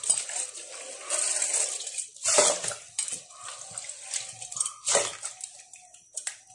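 Water splashing and sloshing in a cooking pot in several short bursts, fading to faint scattered small sounds near the end.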